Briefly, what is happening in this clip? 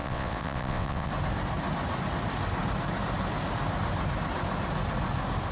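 1968 Mack fire truck's engine idling steadily.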